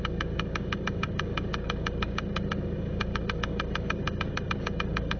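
Rapid, even clicking from a handheld OBD2 scan tool as its arrow button is held to scroll through a menu, about seven clicks a second with a short break about two and a half seconds in. A low steady hum runs underneath.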